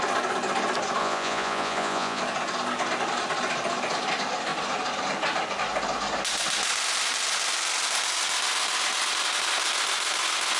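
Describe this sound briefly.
Rotary spark gap Tesla coil.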